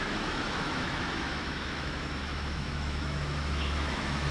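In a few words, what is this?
oriole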